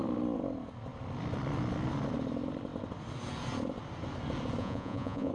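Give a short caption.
Beta RR 300 two-stroke enduro motorcycle engine running at low speed, its revs rising and falling again and again as the throttle is blipped.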